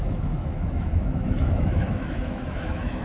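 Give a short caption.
Low, steady rumble of a rail yard during switching moves, from a locomotive and rolling freight cars.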